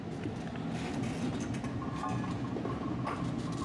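Shop-built foot-operated welding turntable spinning on its pivot, its steel shaft turning in a cup with no bearings and one drop of grease. It gives a faint steady whir with a few light knocks, the clearest about two seconds in.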